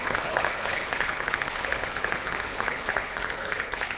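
Audience applauding: a steady, dense patter of hand claps.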